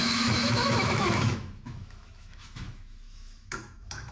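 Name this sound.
drill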